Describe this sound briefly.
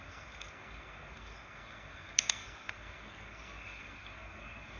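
Baby monkey gnawing on a small hard plastic case.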